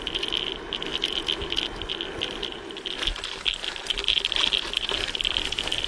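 Mountain bike rolling along a rough gravel track: tyres crunching over loose stones and the bike rattling continuously, with many small knocks over the bumps.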